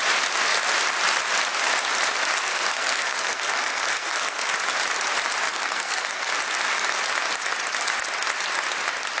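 An audience applauding: many hands clapping in a dense, steady stream.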